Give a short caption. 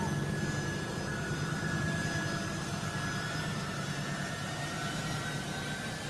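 Turbofan jet engines of a U.S. Air Force C-17 transport running close by as it taxis.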